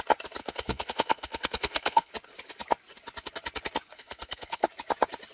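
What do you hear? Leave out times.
A machete blade chopping and shaving a length of green bamboo.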